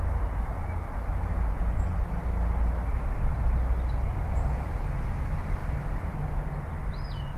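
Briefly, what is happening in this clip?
Outdoor ambience: a steady low rumble and hiss, with faint short bird chirps now and then.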